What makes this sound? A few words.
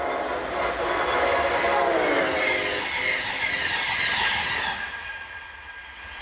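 train horn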